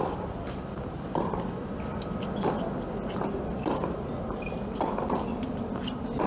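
Tennis rally on a hard court: a sharp pop from a racket hit or a ball bounce about once a second, six in all, as the ball is struck back and forth.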